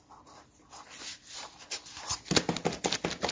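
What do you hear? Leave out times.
Dense, rapid scratching and rustling of handwork on model-making material.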